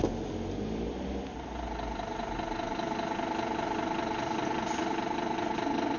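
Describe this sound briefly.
Scania fire engine's diesel engine idling steadily.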